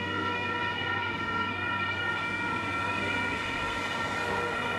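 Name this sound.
crossing bell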